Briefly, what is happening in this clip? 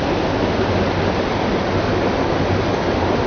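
Small stream rushing steadily over rocks through a riffle and little cascade.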